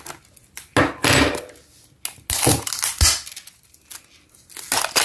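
Plastic shrink-wrap film being picked at and torn off a small cardboard cream box, crinkling in several short bursts, with one sharp snap about three seconds in.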